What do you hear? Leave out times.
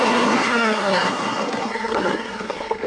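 Blendtec countertop blender starting up and running, churning a thick load of vegetable juicer pulp and juice.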